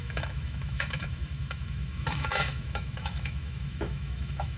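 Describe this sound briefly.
Light clicks and clinks of an aluminium radio enclosure and its metal end plate being handled and fitted together, with three sharper knocks standing out, over a faint low steady hum.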